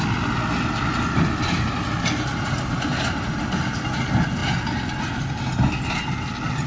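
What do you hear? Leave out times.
New Holland TD95 tractor engine running steadily while pulling a Claas large square baler through windrows of cut grass, with a few sharp knocks heard over the rumble.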